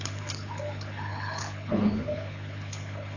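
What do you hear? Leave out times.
Cumin seeds crackling in hot oil in an aluminium pressure cooker: faint, scattered sharp pops and clicks over a steady low hum.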